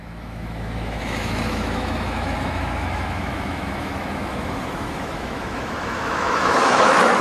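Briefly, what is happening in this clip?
Road traffic: cars running along a road, a steady rumble that fades in after a short silence.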